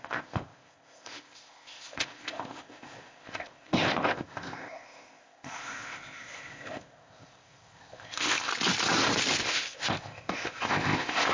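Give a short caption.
Clicks and knocks of a car's plastic glove box being opened and handled.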